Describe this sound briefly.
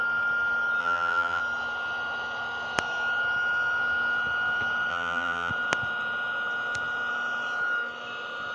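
Ozark Trail Quick-Fill battery-powered air pump running steadily with a high whine as it inflates an air mattress through the valve.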